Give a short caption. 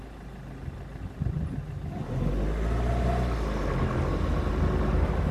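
Suzuki Grand Vitara SUV engine idling quietly.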